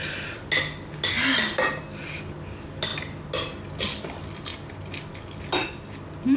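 Plates, bowls and utensils clinking and clattering in scattered bursts as food is picked from the dishes, over a steady low hum, with a short voiced sound from one of the eaters near the end.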